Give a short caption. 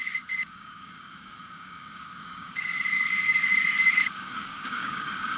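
Sound-design static: two loud bursts of hiss, each carrying a steady high whistle, over a quieter crackling haze.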